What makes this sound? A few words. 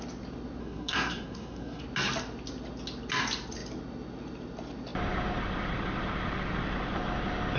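dog bowl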